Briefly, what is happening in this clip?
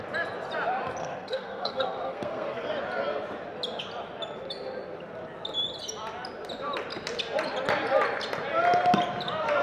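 Live basketball game in a gym.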